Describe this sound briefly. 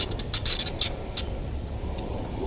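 Light metal clicks and taps as a wrench and a steering tie rod end are handled.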